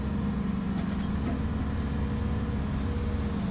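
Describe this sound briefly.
Cat 225DLC excavator's diesel engine running under load, its note rising and falling as the hydraulics work the boom and bucket digging out the ditch.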